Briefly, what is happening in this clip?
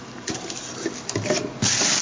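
Bubble wrap rustling as it is pulled off a plastic solar wall lamp, with light clicks and knocks of the lamp's parts being handled.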